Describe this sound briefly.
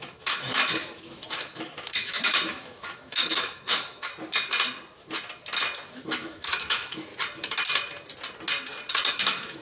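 Metal clinking and tapping from tools on a bicycle's rear hub and axle parts during a freewheel and hub job.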